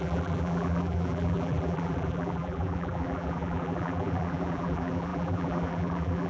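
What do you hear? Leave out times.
Twin CFM56 turbofan engines of a Boeing 737-800 running loud on the landing roll.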